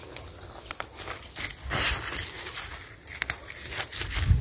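Grape-vine leaves rustling and crinkling as they are handled and picked by hand, with a few sharp clicks.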